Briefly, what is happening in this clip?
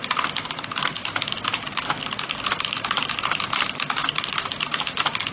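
Fast typing on a Leopold FC750R mechanical keyboard.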